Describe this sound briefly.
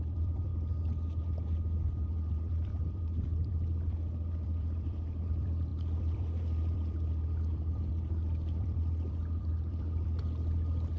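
Boat motor running steadily at low speed.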